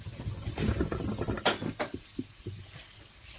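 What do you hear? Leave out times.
Water draining and dripping from freshly drained spaghetti in a stainless steel colander in a sink.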